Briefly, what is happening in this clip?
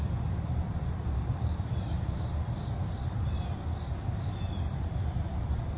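Crickets trilling in a steady, continuous high chorus, with scattered faint bird chirps over a low background rumble.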